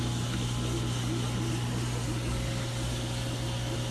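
Steady low hum with an even hiss: the constant drone of running aquarium pumps and filters in a room full of tanks.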